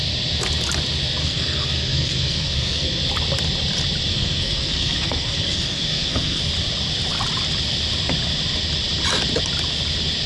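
Kayak out on the water: a steady wash of water and wind noise, with a few small knocks and clicks as a crab-trap line is hauled in by hand. The sharpest knocks come just after the start and again about nine seconds in.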